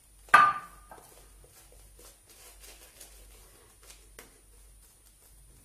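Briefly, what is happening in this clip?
Shaving brush scrubbing lather onto the face and neck to build up for the third pass.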